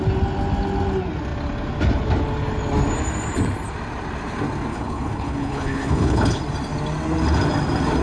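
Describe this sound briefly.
Mack LR garbage truck with a McNeilus ZR automated side-loader working a pickup: the engine runs and rises and falls in pitch as the hydraulic arm grabs, lifts and dumps a cart.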